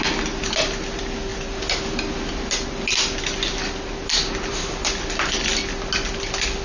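Irregular small clicks and taps of hands handling a cheap action camera in its plastic case while fitting elastic bands around it onto a plastic-straw mount. A steady low hum runs underneath.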